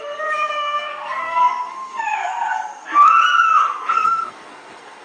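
Dogs howling and whining in long, wavering, overlapping cries. They are loudest about three seconds in and stop suddenly about four and a half seconds in.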